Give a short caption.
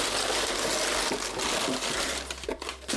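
Cardboard shipping box being opened by hand, flaps scraping and white packing paper crinkling as a small box is pulled out.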